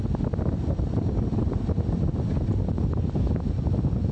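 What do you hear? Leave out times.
Excavator running steadily under load, heard from inside its cab, as its rotary drum cutter attachment works in the ground: a dense, even rumble.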